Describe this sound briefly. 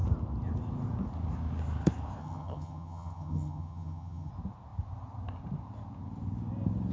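Open ballfield background with a few sharp knocks of a baseball.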